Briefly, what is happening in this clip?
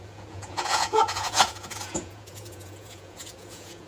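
Kitchen knife cutting and scraping palmyra sprouts on a wooden cutting board: irregular short scrapes and knocks of the blade on the board, coming in little clusters, over a faint steady low hum.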